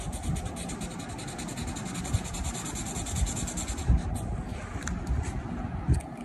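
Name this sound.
marker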